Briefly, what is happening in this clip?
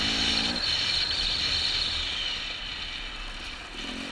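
Dirt bike engine ridden along a trail.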